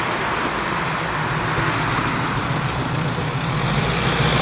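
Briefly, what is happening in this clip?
TVR S1 sports car's exhaust note.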